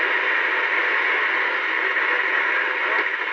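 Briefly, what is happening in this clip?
Superstar 3900EL CB radio's speaker giving out steady static hiss while the channel selector is stepped down through the channels: no station is being received.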